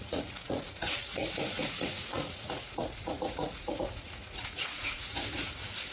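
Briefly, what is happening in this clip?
Fried rice being stir-fried in a wok: a metal spatula scrapes and knocks against the pan in quick strokes over a steady sizzle.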